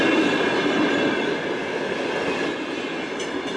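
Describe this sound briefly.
Intercity train hauled by an Sr1 electric locomotive passing close as it leaves the station.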